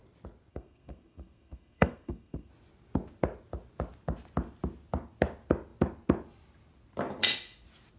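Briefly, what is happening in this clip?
A small sledgehammer ramming foundry sand into a wooden mould box.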